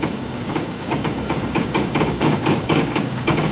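Whiteboard eraser wiping across the board in quick, faint back-and-forth strokes, about four a second.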